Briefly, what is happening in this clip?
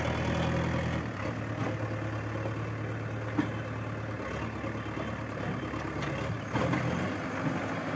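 JCB 3DX backhoe loader's diesel engine running under hydraulic load as the front loader raises a bucket of debris and dumps it into a dump truck, the engine speed rising and falling several times.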